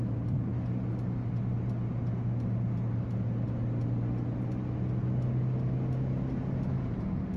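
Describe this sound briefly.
A car's engine and tyre noise heard from inside the moving car: a steady low hum over road rumble.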